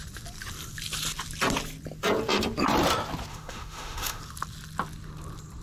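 Rusted sheet-metal panels stuck to a fishing magnet knock and thunk onto a concrete bridge parapet as they are hauled out of the water. There are a few knocks between about one and a half and three seconds in, the last the loudest.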